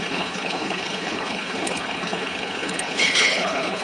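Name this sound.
lathe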